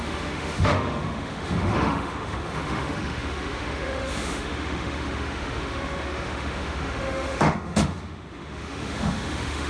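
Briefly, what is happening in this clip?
VTN CI13000 hydraulic scrap shear on an excavator crushing and cutting a large steel pipe. The excavator's diesel engine runs steadily under load, broken by about ten sharp metallic cracks and clanks at irregular intervals as the jaws bite into and buckle the steel.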